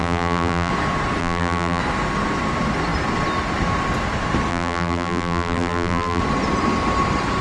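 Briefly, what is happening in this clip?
ÖBB Cityjet (Siemens Desiro ML) electric multiple unit arriving on the station track.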